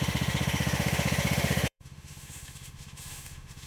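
Kawasaki V-twin mower engine running close by with a steady, rapid pulse. Just before two seconds in, the sound breaks off for an instant and the engine carries on much quieter.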